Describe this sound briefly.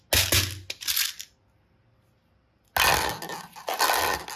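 Hard plastic toy containers clattering into a clear plastic bowl in two loud rattling bursts.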